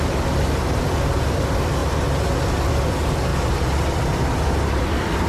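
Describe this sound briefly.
Massey Ferguson 86 combine harvester running steadily under load while cutting wheat, heard from the driver's seat in the cab. Its engine and machinery make a continuous loud, low drone that does not change.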